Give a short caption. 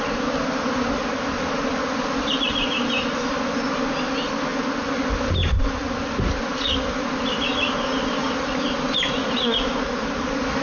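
Steady humming drone of a honey bee colony stirred up as its underground nest is dug open and smoked.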